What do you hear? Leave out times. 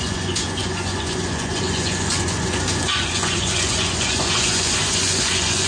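A metal ladle striking and scraping a wok in a quick, irregular run of clangs.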